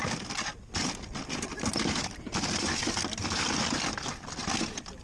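Plastic toys and game controllers clattering and knocking together as a hand rummages through a plastic tub of them, in quick irregular knocks.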